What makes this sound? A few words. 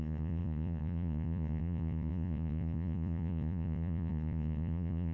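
truck engine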